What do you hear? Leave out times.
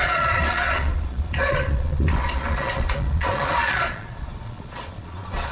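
Braun school-bus wheelchair lift folding its platform up to the stowed position.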